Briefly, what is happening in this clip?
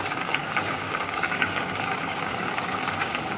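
Fish and aromatics simmering in an aluminium pot on a hob, a steady bubbling with many fine crackles. A low steady hum runs under it.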